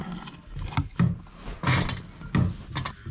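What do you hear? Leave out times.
Kitchen knife cutting garlic scapes on a wooden cutting board: a series of irregular sharp knocks of the blade on the board.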